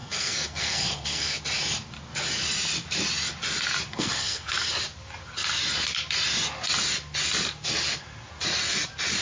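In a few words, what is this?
spray can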